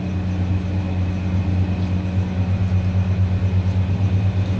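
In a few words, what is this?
hum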